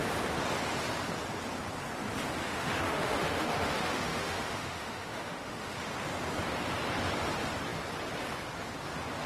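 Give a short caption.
Atlantic surf breaking on the shore.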